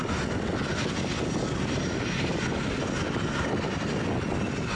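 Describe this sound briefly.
Military jet engines across three edited shots: first an F-15E Strike Eagle's engines giving a loud, high whine whose pitch shifts as it rolls along the runway.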